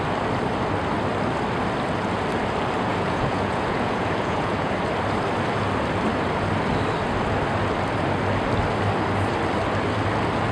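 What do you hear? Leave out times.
Steady rushing of river rapids, an even hiss that does not change.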